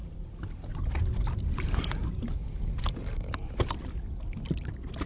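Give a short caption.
Lake water splashing and sloshing as a largemouth bass is lowered by hand into the water beside a boat and let go, over a steady low rumble, with scattered small knocks.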